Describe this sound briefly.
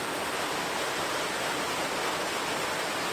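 Steady rush of water from a small cascading creek waterfall.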